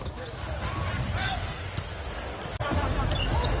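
Arena crowd noise and court sounds of a live basketball game broadcast. The sound drops out briefly at an edit cut near three seconds in.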